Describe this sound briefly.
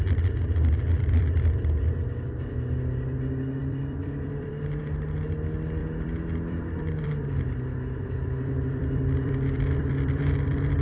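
Ford Escort XR3i's 1.8-litre 16-valve four-cylinder engine heard from inside the cabin under hard acceleration.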